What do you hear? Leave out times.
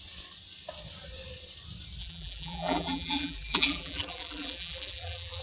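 Dough balls deep-frying in hot oil, a steady sizzle. A perforated metal spoon stirs them several times, scraping and clinking against the pan.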